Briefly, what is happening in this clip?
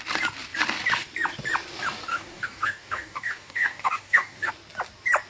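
Three-week-old Toy Fox Terrier puppies whimpering and squeaking.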